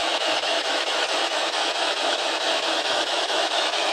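Spirit box (sweeping radio scanner) hissing with static, its sweep chopping the hiss into a rapid, even flutter as it scans across stations.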